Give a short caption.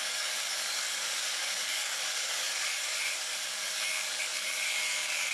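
Electric angle grinder with an unguarded cut-off wheel cutting into the steel hub of a lawn-tractor wheel: a loud, steady grinding whine.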